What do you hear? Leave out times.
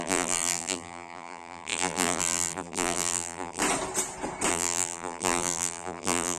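Mechanical power press running with a steady hum.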